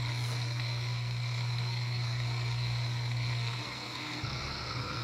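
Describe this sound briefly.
Small end mill in a CNC milling machine cutting F114 steel: a steady high whine over a low machine hum.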